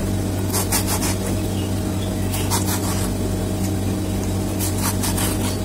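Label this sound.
knife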